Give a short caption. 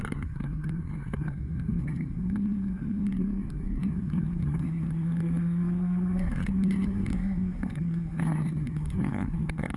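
Car engine heard from inside the cabin on an autocross run, its pitch rising and falling again and again as the car accelerates and slows through the course.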